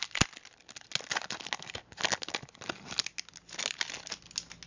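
Foil Yu-Gi-Oh booster pack wrapper crinkling and tearing open in the hands, with a sharp click about half a second in.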